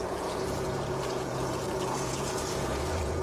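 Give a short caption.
Catamaran's inboard engines idling in neutral, a steady low hum.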